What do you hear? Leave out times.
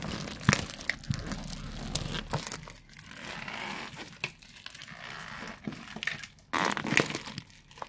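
Thin plastic glue tubes crinkling and crackling irregularly as gloved hands squeeze them.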